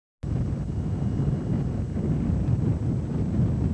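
Wind buffeting a camcorder microphone outdoors: a loud, low, gusting noise that cuts in suddenly about half a second in after a moment of silence.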